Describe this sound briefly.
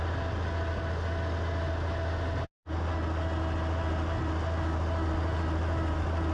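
Farmall 806's six-cylinder diesel engine running under way on the road, with a deep steady drone.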